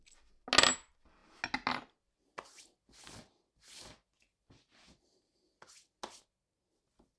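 Small metal padlock parts being set down, clinking and tapping: one sharp metallic clink with a brief ring about half a second in, a quick run of clinks near two seconds, then softer scrapes and taps, and two last clicks around six seconds.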